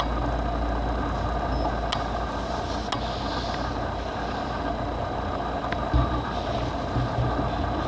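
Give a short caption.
Handling of an old paper dime-novel pamphlet.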